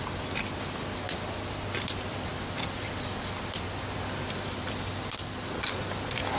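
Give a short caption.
Rustling and crinkling handling noise, in a few short bursts, with scattered sharp clicks and light knocks between them.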